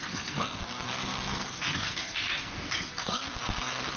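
Pneumatic screwdriver running with a hiss of air, turning the screws of a recliner's power switch plate. It runs briefly at the start and again from about three seconds in.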